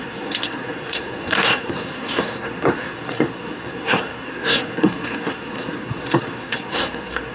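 Cutlery clinking and tapping against plates while eating, about a dozen short irregular clicks, with one brief hiss a little after two seconds in.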